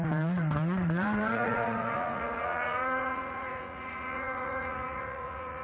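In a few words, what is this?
snowmobile engine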